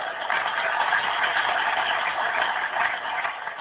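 Crowd cheering and applauding: a steady wash of noise that begins just after a speaker's punchline and eases slightly near the end.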